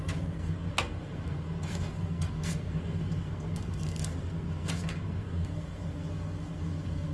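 Steady low machine hum, such as kitchen equipment running, with a few scattered clicks and short scraping sounds of hands working.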